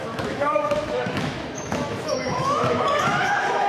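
A basketball dribbled on a hardwood gym floor, bouncing about twice a second, under the voices of players and spectators in the gym. There are two brief high squeaks near the middle.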